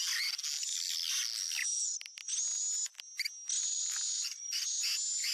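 Swiftlet lure call: recorded swiftlet twittering, dense rapid high-pitched chirps and trills with short falling sweeps. There are a few brief breaks near the middle. It is the kind of call played from speakers at swiftlet houses to draw the birds in to nest.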